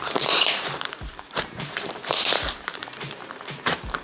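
White slime packed with Felix Party Mix dry cat-treat kibble, squeezed and pressed by hand. It crackles and crunches in irregular clicks and pops, with louder bursts about half a second in and again near two and a half seconds.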